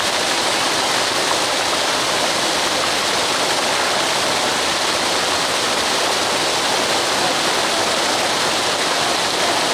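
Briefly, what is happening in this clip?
Water fountain jets spraying and splashing back down: a steady, even rush of falling water.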